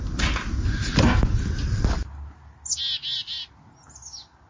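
A stick knocks and scrapes in a steel burn barrel over a low rumble, with two sharp knocks about a second in. After a sudden cut, a small bird calls three quick buzzy notes, then a few fainter, higher chirps.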